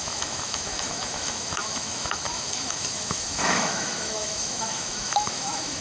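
Steady high-pitched chirring of insects, with two sharp clicks close together about two seconds in and a few fainter ticks.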